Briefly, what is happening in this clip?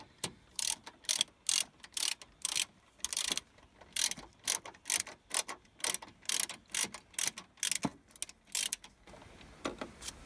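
Ratchet wrench clicking in quick strokes as the 12 mm bolts of the battery tray are loosened.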